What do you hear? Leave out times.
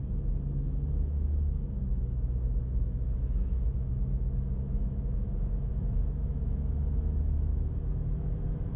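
Car driving on a road: a steady low rumble of engine and tyres, with the engine note shifting up and down as the speed changes.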